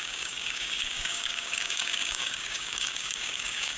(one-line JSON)
{"title": "Trehörningsjö, myrstack - Anthill", "date": "2010-07-18 18:43:00", "description": "Anthill at the shore side of the rapids Husån. Recorded with piezo transducer at the World Listening Day, 18th july 2010.", "latitude": "63.69", "longitude": "18.85", "altitude": "160", "timezone": "Europe/Stockholm"}